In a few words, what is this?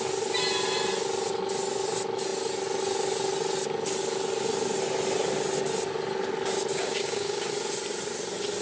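spray gun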